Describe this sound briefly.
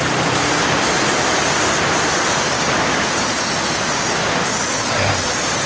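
Paint spray gun, powered by a refrigerator compressor, hissing steadily as it sprays.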